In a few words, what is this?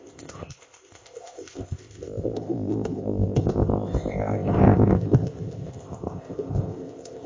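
pigeon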